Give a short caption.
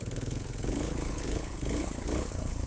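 Trial motorcycle engine running under the rider on a rough trail, its pitch rising and falling as the throttle is opened and closed.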